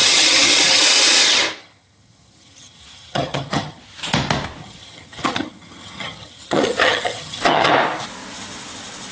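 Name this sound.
coffee grinder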